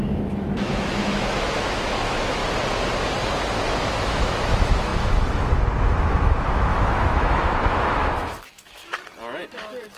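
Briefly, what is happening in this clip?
Low steady hum inside a car.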